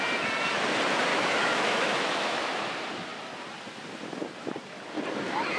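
Small surf breaking and washing up a sandy beach. It is loudest in the first few seconds, eases off around the middle, and swells again as the next wave comes in near the end.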